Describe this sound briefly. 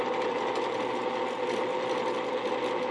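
Small 8-inch tabletop drill press running steadily, a hum with a constant whine of several pitches on top. The whine is the press's worn bearings, which the owner calls crying for new ones.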